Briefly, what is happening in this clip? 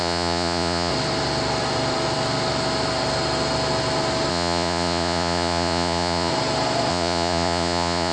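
Cincinnati Lamb FTV5 five-axis CNC machining centre running, with a steady high spindle whine over the constant hum of the machine.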